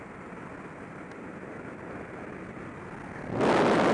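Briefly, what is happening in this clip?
Steady noise of a jump plane's cabin with the door open, engine and slipstream together.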